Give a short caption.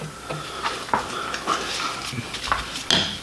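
Irregular sharp clicks and taps, about seven of them, from a screwdriver and gloved hands working against the plastic fog-light housing and bumper trim.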